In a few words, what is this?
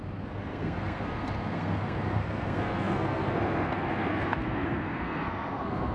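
wind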